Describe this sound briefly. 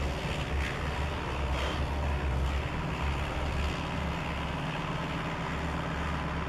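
Bobcat S130 skid-steer loader's diesel engine running hard.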